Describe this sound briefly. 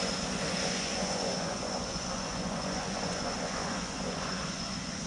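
Two turboprop engines and propellers of a de Havilland Canada DHC-6 Twin Otter floatplane running as it taxis on the water, with a steady high turbine whine.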